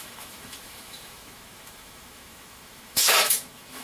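Chiappa Rhino 50DS CO2 airsoft revolver firing a single sharp shot about three seconds in, after a few seconds of quiet.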